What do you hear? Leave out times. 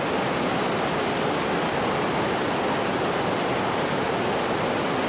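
Loud, steady rush of whitewater rapids pouring over and around boulders in a high-flowing river.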